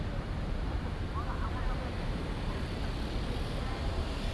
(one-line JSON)
{"title": "Luchuan E. St., Central Dist., Taichung City - Sitting in the square", "date": "2016-09-06 17:37:00", "description": "Sitting in the square, Traffic Sound", "latitude": "24.14", "longitude": "120.68", "altitude": "95", "timezone": "Asia/Taipei"}